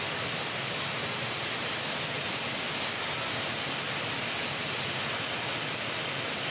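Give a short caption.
Borewell drilling machine running: a loud, steady, rushing roar with a faint low hum underneath.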